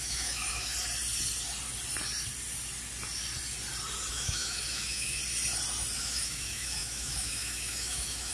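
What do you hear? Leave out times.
Steady hiss of pressurised nitrogen gas rushing through a hose and gauge into refrigeration lines for a pressure test, over a low hum.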